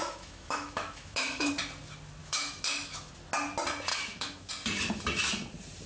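Metal wok spatula scraping and striking a cast iron wok as cooked rice is tipped in and tossed into scrambled egg: sharp clanks about every half second, each ringing briefly, with a light sizzle underneath.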